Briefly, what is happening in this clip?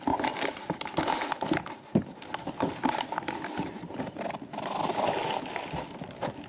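Cardboard shipping box being scraped and rustled, with many irregular scratches and taps, as a cat is lured into it.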